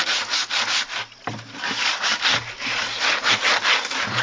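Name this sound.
jerry can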